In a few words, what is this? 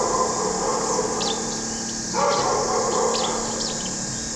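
animal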